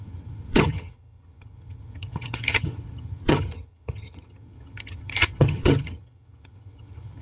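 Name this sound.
gunshot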